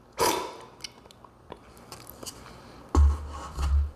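One quick, sharp slurp of brewed coffee from a spoon, sucked in hard to spray it across the palate as in cupping. Faint small clicks follow, and a low thump comes a little after three seconds in.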